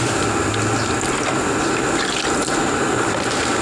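Water heating in a covered metal pot on a wood fire, hissing steadily just before it comes to the boil; a few faint ticks sound over it.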